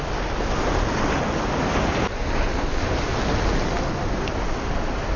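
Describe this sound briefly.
Rough surf breaking and washing over large granite jetty boulders, a loud continuous rush of water, with wind buffeting the microphone.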